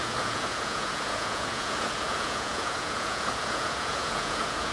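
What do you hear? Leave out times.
Steady rushing background noise.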